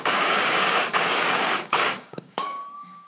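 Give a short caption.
MAPP gas torch running with a steady hiss as it heats a copper battery ring terminal to melt 40/60 rosin-core solder, with scattered sharp crackles.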